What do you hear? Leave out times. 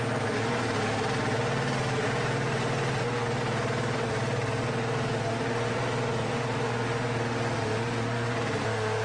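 1966 Honda RC166 250cc six-cylinder race engine being started on a roller starter.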